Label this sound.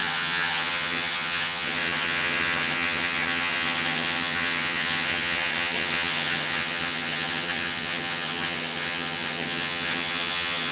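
model train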